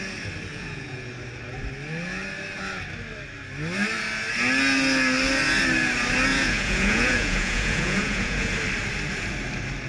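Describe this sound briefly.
A 2002 Blade Striker 600 racing snowmobile's two-stroke engine at high revs, its pitch falling and climbing again many times as the throttle is eased and reopened, with a steady rush of wind.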